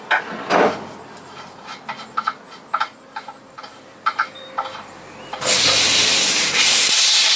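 Metal clicks and a knock from a ratchet and socket on the air compressor tank's brass check-valve fitting. Then, about five and a half seconds in, a loud hiss of compressed air escaping from the tank as the fitting is unscrewed. The hiss gets louder about a second later and stops abruptly.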